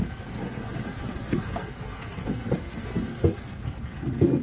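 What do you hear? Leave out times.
Commotion around a fire in a pickup truck's engine bay: a steady hiss with irregular knocks and clatter and bursts of raised voices.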